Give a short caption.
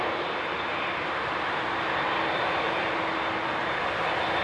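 Boeing 787-9 jet engines running at taxi power as the airliner turns onto the runway: a steady rush with a faint hum.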